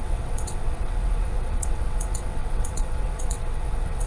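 Computer mouse buttons clicking about a dozen times, many of the clicks in quick pairs, as colours are picked one after another.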